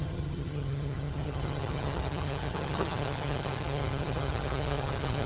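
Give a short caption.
Heavy diesel engine running steadily, its note shifting a couple of times, with a few sharp metal clinks of the steel recovery rigging being handled.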